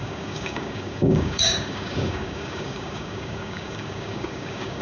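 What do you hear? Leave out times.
Metal spoon on a ceramic bowl while someone eats a soupy mouthful.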